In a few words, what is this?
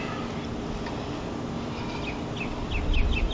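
bird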